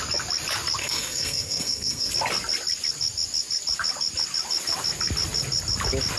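Crickets chirping in a steady, even rhythm of about five or six pulses a second, with a few short sharp noises from the water, the loudest about two and a half seconds in.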